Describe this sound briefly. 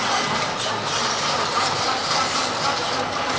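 Radio-controlled model trucks driving, a steady mechanical running noise from their motors and drivetrains.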